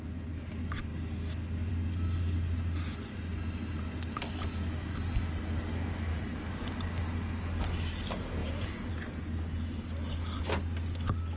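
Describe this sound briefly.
Metal clicks and clinks of slip-joint pliers working a spring hose clamp on a rubber power steering hose, a few sharp ones scattered through, over a steady low rumble.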